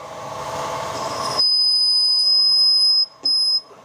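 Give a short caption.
Countersink in a milling machine spindle cutting into a bronze casting, the machine running with a steady hum.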